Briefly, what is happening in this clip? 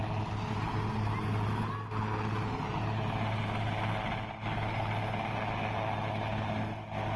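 South African Air Force Oryx transport helicopter running close by as it flies in low and settles into a hover for fast-roping.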